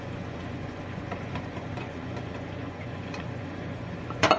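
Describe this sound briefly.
Stirring diced tomatoes and green chilies into sautéing onions in an Instant Pot's inner pot with a utensil, faint scraping and ticks over a steady low hum.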